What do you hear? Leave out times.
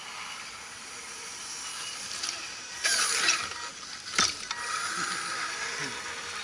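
Scale RC crawler trucks' small electric motors and geared drivetrains whirring as they crawl over a root and log, with several sharp knocks and clatters as the trucks bump over.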